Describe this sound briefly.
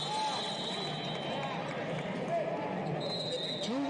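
Hubbub of many overlapping voices echoing in a large arena, cut through by several long, steady high tones.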